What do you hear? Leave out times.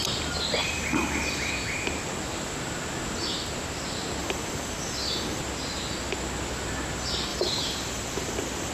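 Forest ambience.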